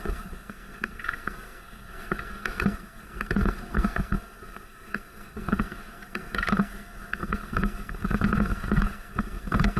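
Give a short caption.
Haibike Trekking 4.0 electric bike riding over a rough sandy dirt track: irregular knocks and rattles as the bike jolts over bumps, over a steady high whine.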